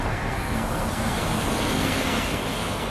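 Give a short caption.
A steady rushing noise, slowly fading out.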